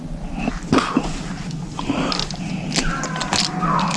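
Rabbit-hunting dogs giving voice faintly in the distance, with footsteps and twigs cracking in brush. A sharp snap about a second in and a run of clicks and snaps later on.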